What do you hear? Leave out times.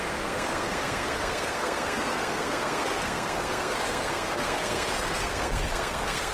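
Ocean surf breaking and washing over the shallows of a sandy beach: a steady, loud rush of water.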